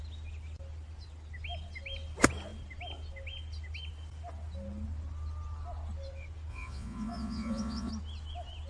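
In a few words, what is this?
golf shot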